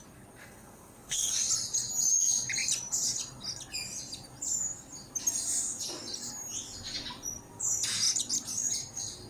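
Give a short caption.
Blue-crowned hanging parrot (serindit) chirping in rapid runs of thin, high-pitched calls.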